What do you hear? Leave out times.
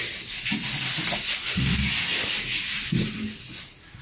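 Dry hay rustling and hissing as it is tipped out of a metal basin into a wooden manger, with a few dull thumps.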